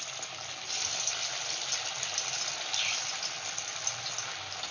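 Poha pakoras frying in hot oil in a kadhai: a steady sizzle that grows louder about half a second in.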